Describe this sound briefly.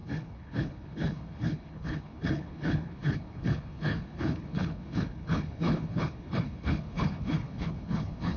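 Steam locomotive pulling away from a station.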